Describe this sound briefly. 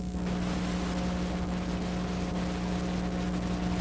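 Steady electrical hum with several constant tones over an even hiss, and no other sound.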